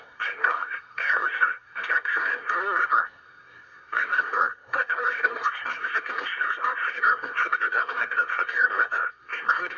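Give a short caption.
NOAA Weather Radio broadcast voice reading a severe thunderstorm warning bulletin, heard through a weather radio's small speaker.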